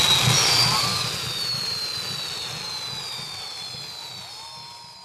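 Ground fireworks fountains hissing with high whistling tones that slowly fall in pitch, fading away steadily to near silence.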